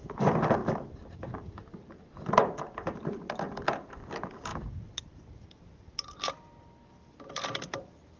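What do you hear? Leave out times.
Scattered metallic clicks and clacks in several short clusters, typical of a bolt-action .300 Winchester Magnum rifle being worked and handled between shots.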